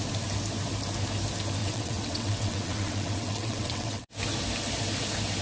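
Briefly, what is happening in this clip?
Breadcrumb-coated tempeh-and-egg pieces deep-frying in hot oil: a steady sizzle with scattered pops and crackles over a low hum.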